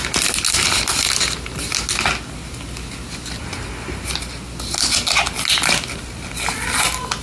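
Plastic trading-card pack wrapper crinkling and tearing as it is opened, a dense crackle for about two seconds, then a few short crinkles and rustles as the cards are pulled out and handled.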